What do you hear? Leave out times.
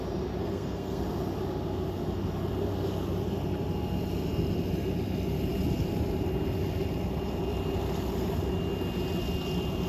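Embraer ERJ-145 regional jet taxiing, its two rear-mounted Rolls-Royce AE 3007 turbofans at low taxi thrust.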